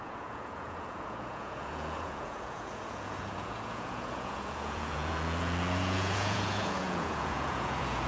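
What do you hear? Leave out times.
Road traffic: a vehicle engine hums steadily while cars pass.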